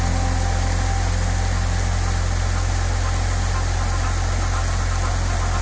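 Small waterfall's water rushing steadily over rocks, under a loud, steady low hum.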